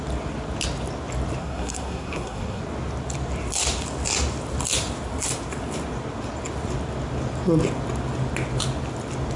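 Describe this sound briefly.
Eating with the fingers.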